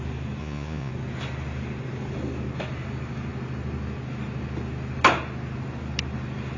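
A steady low mechanical hum, with one sharp knock about four and a half seconds in and a few fainter clicks.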